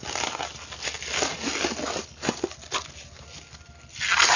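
Irregular crinkling and rustling handling noise as a stainless steel aftermarket motorcycle silencer is turned over by hand, with the loudest burst near the end.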